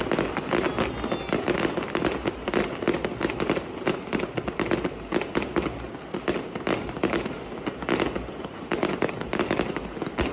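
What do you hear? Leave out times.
Fireworks display.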